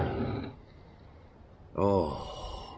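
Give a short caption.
Cast-iron double pie iron being shut and its handles secured: a quick run of metal clinks and clanks, a few more knocks.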